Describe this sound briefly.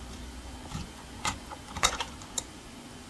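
Small, irregular clicks and scrapes of a hex key turning Torx screws in a plastic BMW door handle housing.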